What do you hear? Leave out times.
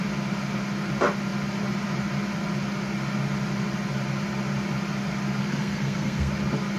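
A steady low machine-like hum.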